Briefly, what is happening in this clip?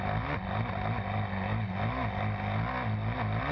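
Yamaha dirt bike engine running under way, heard from a camera on the bike.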